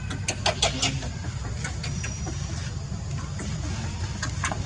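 Baby monkey giving short, high-pitched squeaking cries, a quick cluster in the first second, then a few more scattered after.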